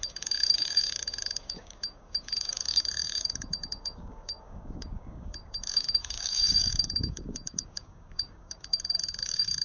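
Spinning fishing reel clicking and whirring in bursts, with short pauses, while a hooked bass is fought and reeled in. There are a few low thumps from handling around the middle.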